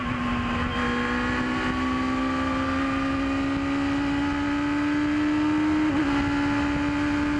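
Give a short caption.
Radical SR4 race car's engine heard from the open cockpit, running hard at high revs under acceleration, with wind and road noise.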